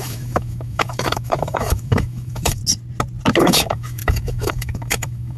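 Plastic pre-filter housing of an APEC RO-90 reverse osmosis system being screwed back onto its filter head by hand: irregular small clicks, taps and scrapes of plastic on plastic, over a faint steady low hum.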